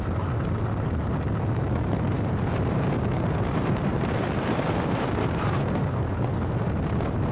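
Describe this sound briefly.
Car driving with a window open: a steady rush of wind and road noise.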